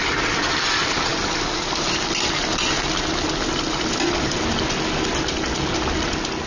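Fish curry bubbling over a high gas flame in a steel pot, a steady low sizzling hiss, while a metal spatula stirs it; the spatula knocks sharply against the pot twice, about half a second apart, a little after two seconds in.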